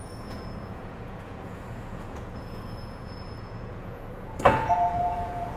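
Metro-Cammell M-Train's door chime, a short higher tone falling to a longer lower one, sounding twice in a row over the carriage's steady hum. Each chime starts with a sharp knock.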